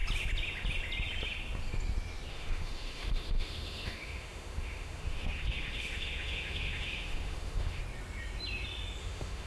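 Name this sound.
bird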